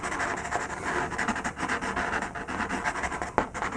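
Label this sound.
pastel pencil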